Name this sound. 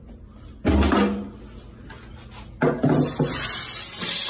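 steam cleaner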